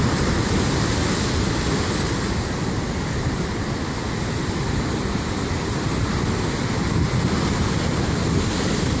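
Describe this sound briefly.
Rough storm swell breaking and foaming over black lava rocks.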